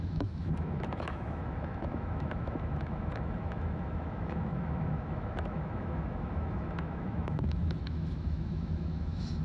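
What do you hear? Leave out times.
Steady cabin noise inside an Airbus A380 descending on approach with flaps extended: a constant low rumble of engines and airflow with a steady hum.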